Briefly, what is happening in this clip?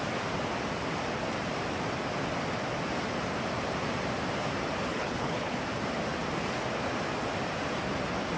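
River rapids rushing over rocks: a steady, unbroken wash of water noise that does not change in level.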